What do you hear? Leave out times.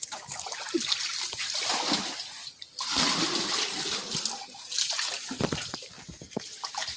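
Shallow stream water splashing and sloshing as large metal basins are dipped and scooped through it, with trickling as water pours off the basins.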